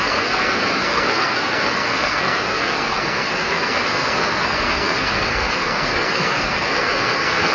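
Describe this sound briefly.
Fast mountain river rushing over rocks, a steady whitewater roar.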